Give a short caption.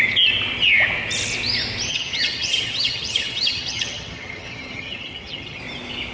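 Small birds chirping and twittering, many quick chirps overlapping.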